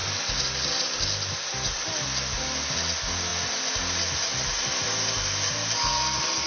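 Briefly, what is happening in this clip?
Angle grinder in a chop-saw stand starting suddenly and running at full speed while its toothed blade cuts through a copper-clad board: a steady loud hiss-and-whine of blade on board.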